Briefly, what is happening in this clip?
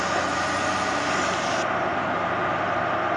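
Heavy diesel machinery running steadily under load as a large tracked excavator hauls a small crawler dozer out of a muddy ditch, with a faint high steady tone over the engine noise.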